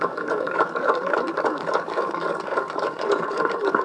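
Small electric motors and plastic gears of LEGO robots whirring, with a fast run of fine clicks and a steady whine, over faint background voices.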